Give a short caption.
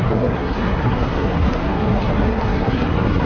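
Water lapping against a kayak hull, with wind on the microphone.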